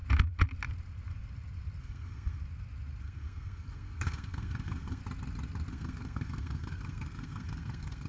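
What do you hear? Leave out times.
Motorcycle engines idling with a steady low rumble.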